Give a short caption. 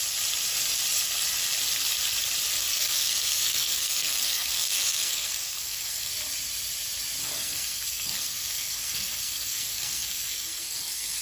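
Pieces of gagra tengra river catfish frying in oil in a wok, a steady sizzle.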